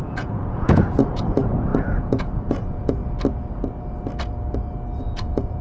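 Wall pendulum clock ticking about once a second, with fainter clicks in between. A dull thump about a second in, over a faint steady hum.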